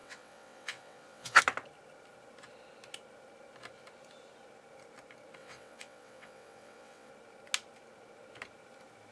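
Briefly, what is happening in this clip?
Hands handling a bare laptop motherboard: scattered light clicks and taps.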